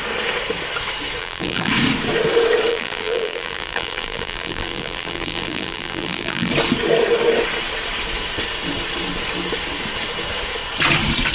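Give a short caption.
Kitchen tap running into a plastic popcorn bucket in the sink as it is rinsed out with soapy water.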